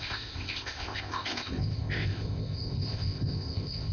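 Running water with small clicks and splashes, then from about two seconds in an insect starts a steady, high-pitched pulsing trill.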